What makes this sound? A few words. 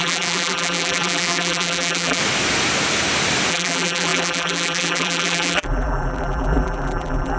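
waterfall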